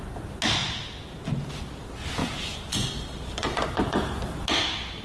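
About half a dozen sharp, irregularly spaced clicks and taps as a T-handle hex key and the stock bar end weight knock together while the bar end is unscrewed from a Kawasaki Ninja 400's handlebar.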